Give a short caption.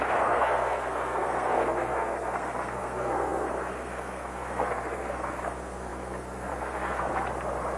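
A boat's engine idles with a steady low hum while sea water washes and slaps against the hull in repeated surges.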